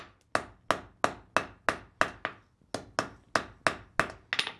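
Hand hammer striking a red-hot bar on an anvil, about three blows a second with a short ring after each, flattening the end of a forged hook. The blows stop just before the end.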